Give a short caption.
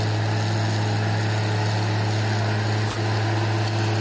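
Truck-mounted borewell drilling rig's diesel engine running steadily, a deep, even drone.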